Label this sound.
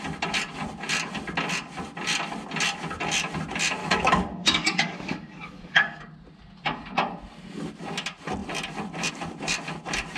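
ratchet wrench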